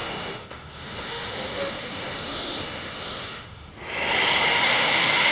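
A woman breathing audibly and deeply, long airy breaths with short pauses between them: one fading out just after the start, one lasting about two and a half seconds, and another starting about four seconds in.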